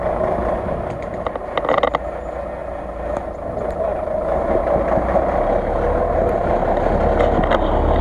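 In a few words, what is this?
off-road vehicle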